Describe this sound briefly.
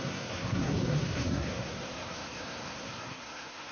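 Thunderstorm: rain hissing steadily.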